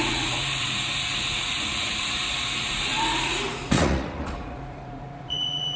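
Haas TM-1p mill's automatic tool changer swapping tools in the spindle: a steady rushing hiss with a faint rising and falling whine for about four seconds, then a sharp clunk as the new tool is seated. A short high beep sounds near the end.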